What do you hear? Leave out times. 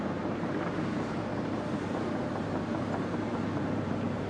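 Tracked hydraulic excavators working in rock spoil.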